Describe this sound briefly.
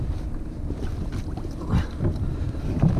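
Wind buffeting the microphone and water lapping against a plastic sit-on-top kayak's hull, with a few scattered knocks and clicks from the deck fittings.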